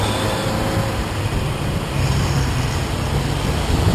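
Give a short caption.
Wind rushing over the microphone of a handlebar-mounted camera on a moving bike in street traffic, with a steady low rumble.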